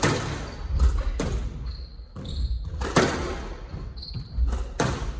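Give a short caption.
A squash rally.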